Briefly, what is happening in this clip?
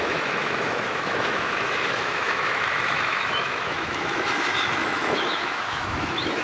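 Massey Ferguson 390 tractor's four-cylinder Perkins diesel running steadily under load as it pulls a twin-rotor rake turning cut grass, the engine blended with the rake's continuous clattering rattle.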